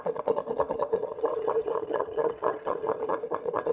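Wooden pestle grinding almond kernels into a paste in a clay mortar: rapid, rhythmic rubbing and scraping strokes with no pause.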